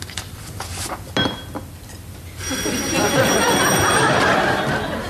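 A few sharp clicks of typewriter keys, then an electric doorbell rings continuously for about three seconds, stopping just before the end.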